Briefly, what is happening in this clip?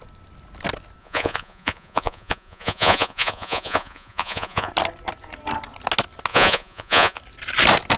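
Action-figure blister packaging, plastic bubble and cardboard, crackling and crinkling in the hands as it is worked open: irregular clicks and crunches.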